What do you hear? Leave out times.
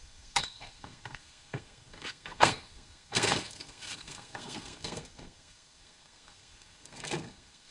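Folding table with a plastic top and metal legs being unfolded and set upright: a string of clanks, clicks and knocks as the legs swing out and lock.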